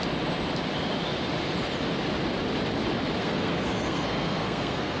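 Steady rushing outdoor ambience in woodland, with a couple of faint, high bird chirps about four seconds in.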